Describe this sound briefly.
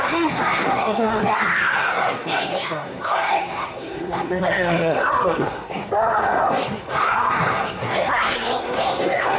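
A group of young children talking and calling out over one another as they play, a continuous overlapping chatter of small voices.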